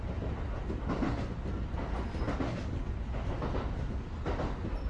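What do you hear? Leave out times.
Kintetsu commuter electric train running at speed, heard from inside the driver's cab: a steady low rumble with repeated clickety-clack of the wheels over rail joints.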